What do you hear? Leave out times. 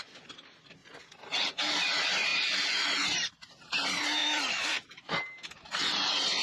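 Cordless drill boring into a steel square-tube frame, run in several bursts with short pauses between. The bit squeals as it cuts the metal.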